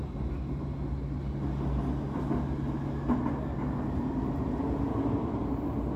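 Vienna U-Bahn SGP Type U2 car (rebuilt from a Type U) pulling out of a station into the tunnel: a steady traction hum over wheel-and-rail rumble that grows gradually louder as the train picks up speed.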